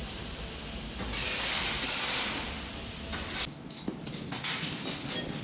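Clicks and knocks from handling an air compressor and its test leads, with two short hissing bursts about one and a half seconds in and a sharp knock near the end.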